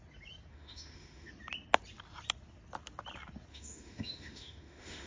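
Knife cutting the packing tape on a cardboard box: a string of sharp clicks and scratchy ticks, the sharpest about two seconds in. Small birds chirp in the background.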